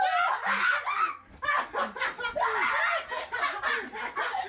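People laughing loudly in quick, repeated bursts at the punchline of a knock-knock joke.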